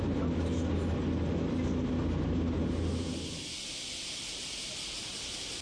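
Low, steady running rumble of a streetcar heard from inside the car. About three and a half seconds in, the rumble stops and a steady high-pitched hiss is left.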